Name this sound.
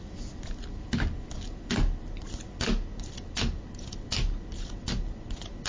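card holders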